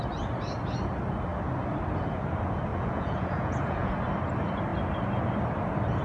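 Steady outdoor rumble with a few faint bird chirps, about half a second in and again later.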